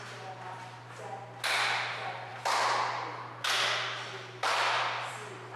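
Four loud, sharp thumps, evenly spaced about one a second, each ringing out and fading before the next, keeping time for a counted dance step.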